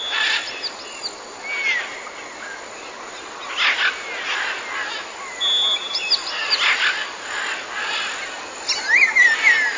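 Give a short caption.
Birds chirping and calling over a faint steady hiss.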